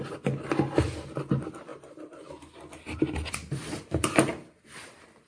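White cotton fabric being handled and slid across a sewing table, rustling and scraping in irregular bursts.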